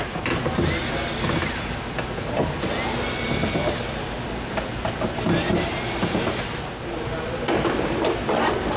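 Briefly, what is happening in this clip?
Cordless electric screwdriver whirring in about three short spurts, backing screws out of a flat-screen TV's back cover, with clicks and knocks of tools and small parts in between.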